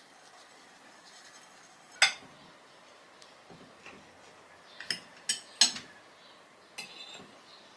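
Metal forks clinking and scraping on ceramic plates while pancakes are cut and eaten. There is one sharp clink, the loudest, just under two seconds in, then a quick run of three clinks a little after halfway and another about a second later.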